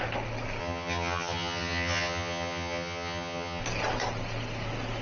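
A spatula scraping and clinking against an aluminium kadhai as cooked eggplant bhujiya is stirred: about half a dozen short, separate strokes.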